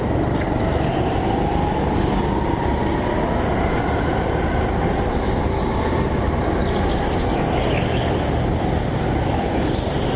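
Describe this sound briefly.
Go-kart motor heard from on board, running hard over a constant low rumble. Its pitch rises slowly, drops back and climbs again several times as the kart speeds up and slows.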